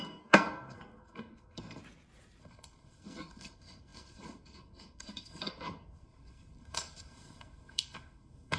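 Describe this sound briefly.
Steel mower blades handled on a steel mower deck: irregular metallic clanks and scrapes.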